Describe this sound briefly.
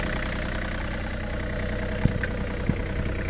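A John Deere 35D mini excavator's diesel engine idling steadily, with a few sharp clicks.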